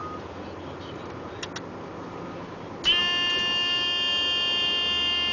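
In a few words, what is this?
warning tone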